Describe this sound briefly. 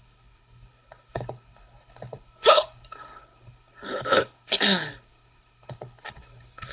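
A girl's hiccups.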